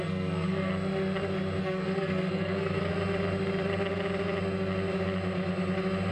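DJI Phantom quadcopter's motors and propellers running with a loud, steady hum of several even tones, heard up close from the drone's own camera in flight.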